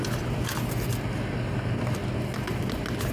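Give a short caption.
Scattered light clicks and scrapes from a small plastic electric cooking pot with a nonstick interior being handled and tilted, coming in short clusters over a steady low hum.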